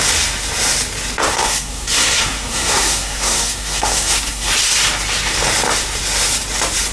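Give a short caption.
Hands squeezing and kneading a heap of baking soda: a continuous run of soft, irregular crunches as the powder packs and crumbles between the fingers.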